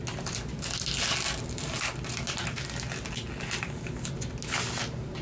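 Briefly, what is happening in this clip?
A Pokémon Sun & Moon booster pack's foil wrapper crinkling as it is worked open by hand, in irregular bursts.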